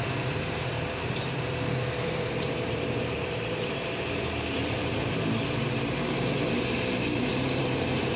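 Caterpillar 320D hydraulic excavator's diesel engine running steadily, an even low drone that hardly changes in level.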